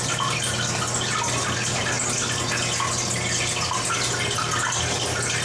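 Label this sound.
room tone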